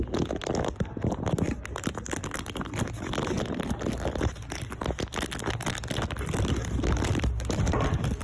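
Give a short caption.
Close, irregular crinkling and rubbing with many sharp crackles right against the phone's microphone, handling noise while the lens is covered.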